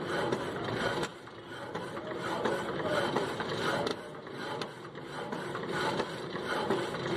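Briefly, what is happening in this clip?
Band saw blade cutting through a solid metal round bar: a steady, rough mechanical cutting noise with a few sharp clicks.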